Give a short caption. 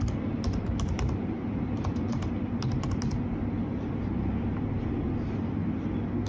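Computer keyboard being typed on in scattered short runs of keystrokes with pauses between, while a password is entered.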